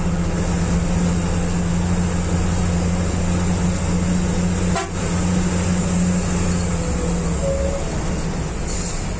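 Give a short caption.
Steady engine and road noise heard from the driver's cabin of a non-AC sleeper bus running at speed on the expressway.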